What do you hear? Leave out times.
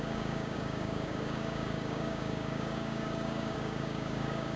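Murray push mower's Briggs & Stratton Classic 3.5 hp single-cylinder engine pull-started.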